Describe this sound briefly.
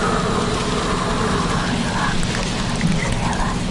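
Close-miked ASMR sounds.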